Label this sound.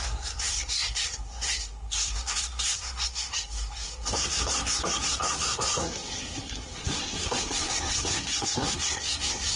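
scrubbing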